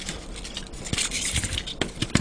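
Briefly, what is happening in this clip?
Chopsticks clicking against plastic food containers and the rustle of a lettuce leaf being picked up for a wrap: a string of small, irregular clicks and crackles.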